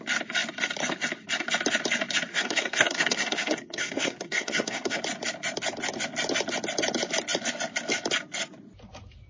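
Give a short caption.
Hand ratchet clicking rapidly and evenly as it spins a socket to unscrew a loosened magnesium anode rod from a water heater.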